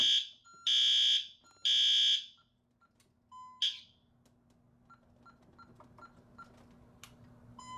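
Fire alarm horn sounding three loud buzzing pulses about a second apart, then falling silent. Afterwards come short beeps from the Honeywell 6160CR-2 keypad as its keys are pressed to silence and reset the alarm, with a longer beep near the end.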